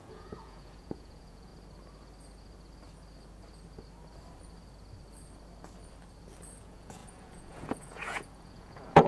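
A handful of sharp clinks and knocks as glasses and a bottle are set down on a coffee table, the loudest two close together near the end. A faint steady high whine and low hum run underneath.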